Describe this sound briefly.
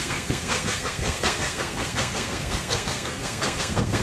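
Steam train running along the line, heard close to the locomotive: steady steam hiss and exhaust beats over the rattle of the wheels clacking on the rail joints.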